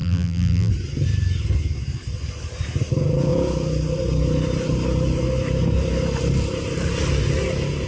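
A motor vehicle engine running, a low steady rumble; a steady higher hum joins about three seconds in.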